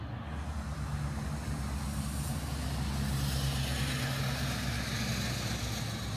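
A motor vehicle's engine running close by: a low, steady hum that gets louder over the first few seconds, with road hiss building in the second half.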